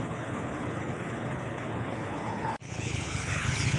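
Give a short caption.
Heavy diesel truck engines running steadily.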